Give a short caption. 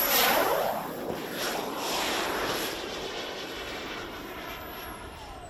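RC model jet's turbine engine passing low.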